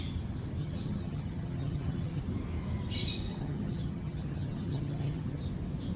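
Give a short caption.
Short, high-pitched bird chirps, singly or in quick pairs and scattered irregularly, over a steady low outdoor rumble.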